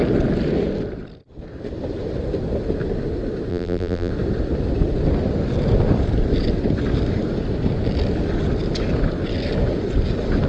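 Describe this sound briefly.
Steady rush of wind buffeting the microphone while moving fast, over the rumble of longboard wheels rolling down an asphalt path.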